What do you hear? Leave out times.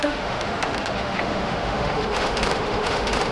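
Light clicks and taps from a drink can and tableware being handled, over steady outdoor background noise.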